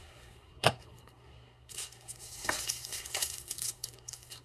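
Costume jewelry clinking and rattling as it is handled and set on display stands: one sharp tap about a second in, then a run of light clicks and jingles.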